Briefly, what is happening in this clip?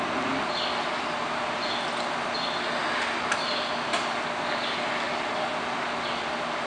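Steady, quiet background noise with a faint hum, and a scattering of faint, short high chirps from barn swallows at the nest.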